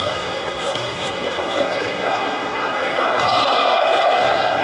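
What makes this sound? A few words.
game horn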